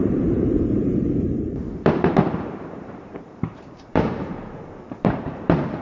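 Fireworks bursting: a fading low rumble, then sharp bangs, a quick run of three about two seconds in, and single ones about every second after that.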